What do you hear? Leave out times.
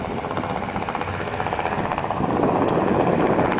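Sikorsky S-61 twin-turbine helicopter in flight, its rotor beating steadily.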